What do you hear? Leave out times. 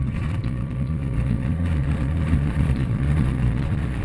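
Outboard motor of a bass boat running at planing speed, with water rushing along the hull.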